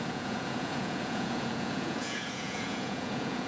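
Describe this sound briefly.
Heavy industrial machinery running steadily and loudly.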